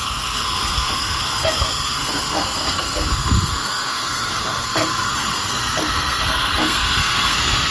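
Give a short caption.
Steady hiss of steam escaping from a standing 0-4-0 steam locomotive.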